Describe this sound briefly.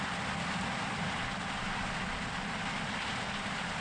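John Deere S780 combine harvesting corn: a steady, even rush of engine and machinery noise with a faint steady whine above it.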